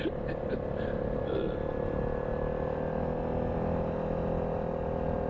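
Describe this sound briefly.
Off-road vehicle engine running steadily at trail-riding speed, its pitch nearly constant, under rumbling wind and tyre noise.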